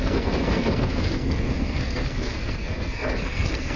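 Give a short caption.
Steady rush of wind buffeting the camera microphone, mixed with tyre and dirt noise, from a mountain bike being ridden along a dirt trail.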